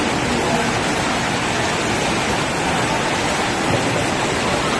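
Fountain jets falling into a pond: a steady rush of splashing water.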